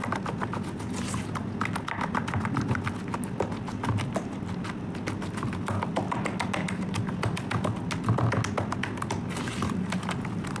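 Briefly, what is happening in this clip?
Hands squeezing and kneading a thick wet paste of Holi colour powder and sand in a steel bowl.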